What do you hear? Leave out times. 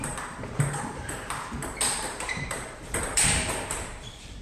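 Table tennis ball clicking off the bats and the table in a rally.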